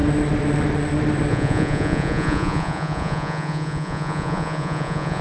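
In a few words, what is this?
drone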